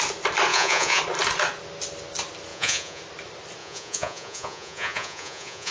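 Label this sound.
dog puzzle toy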